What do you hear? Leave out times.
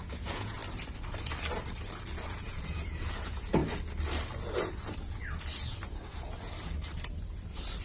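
Thin plastic bag crinkling and adhesive tape being pulled and torn off its roll, in an irregular run of short rustles and rips.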